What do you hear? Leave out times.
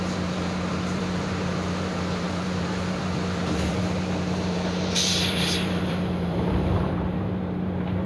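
Commuter train rolling into a station and coming to a stand.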